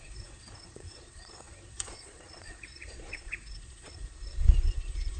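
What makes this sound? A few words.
cricket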